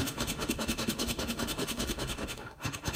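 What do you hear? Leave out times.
A green plastic coin-shaped scratcher rubbed quickly back and forth over a scratch-off lottery ticket, scraping off the coating in fast strokes.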